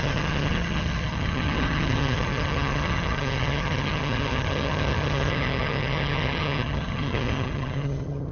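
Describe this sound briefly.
Vauxhall Corsa engine running at low revs while the car reverses slowly, heard as a steady low hum inside the cabin.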